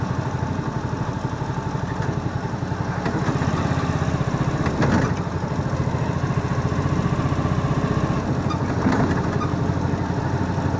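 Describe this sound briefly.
A motor vehicle's engine running steadily throughout.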